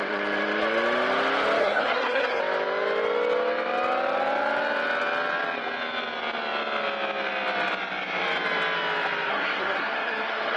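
Sport motorcycle's inline-four engine heard onboard over wind rush. It rises steadily in pitch under acceleration for about five seconds, then falls as the throttle is eased and the bike slows.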